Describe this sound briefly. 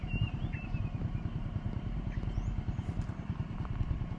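Small engine idling steadily, a fast even low putter.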